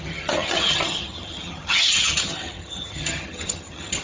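Light clicks and scrapes of a plastic LED bulb's housing and diffuser cover being handled and fitted together, with one short louder rustle about two seconds in.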